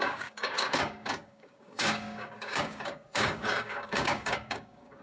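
Metal clanks and knocks from a trailer weight-distribution hitch being worked by hand: chains, spring bar and lifting bar knocking together. There are several separate sharp hits, the loudest about one and a half seconds in.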